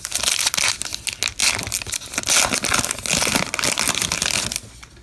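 Foil-lined wrapper of a baseball card pack being torn open and peeled back by hand: irregular tearing and crinkling that stops shortly before the end.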